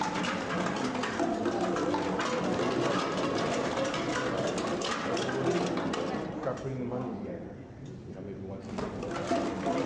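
Costumes of plastic bags, cans, bottles and cardboard rustling, crinkling and rattling as the performers move, a dense crackle that starts just after the beginning and dips briefly near the end. People's voices are mixed in.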